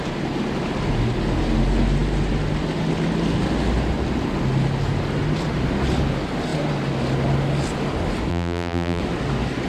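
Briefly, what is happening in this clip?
Steady rush of water pouring and churning into a canal, with a low rumble underneath.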